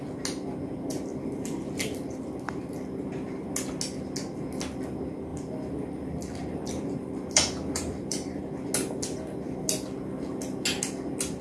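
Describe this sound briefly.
Close-miked eating: wet chewing, lip-smacking and mouth clicks as a person eats curry and rice by hand.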